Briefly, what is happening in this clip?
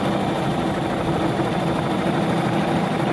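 Steady helicopter engine and rotor noise, heard from aboard the aircraft.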